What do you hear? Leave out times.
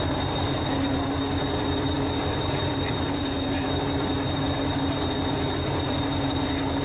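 Diesel engine of preserved Hastings diesel-electric multiple unit 1001 running steadily, with a fast-pulsing low rumble and a constant high whine.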